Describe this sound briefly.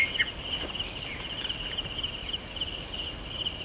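Steady, fast-pulsing trill of an insect chorus.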